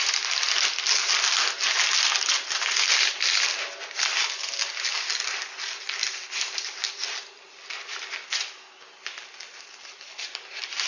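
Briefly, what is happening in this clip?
Baking paper and plastic cling film crinkling in irregular bursts as a sponge roll cake is rolled up and wrapped by hand, over a faint steady hum.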